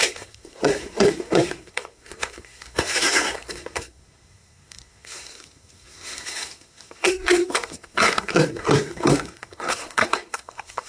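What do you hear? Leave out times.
A rubber balloon being squeezed and rubbed in the hands, with irregular squeaks and crinkling.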